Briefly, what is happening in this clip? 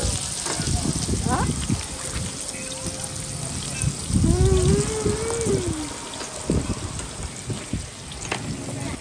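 A tabletop grill sizzling steadily.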